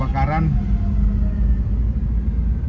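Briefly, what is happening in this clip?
Emergency-vehicle siren wailing.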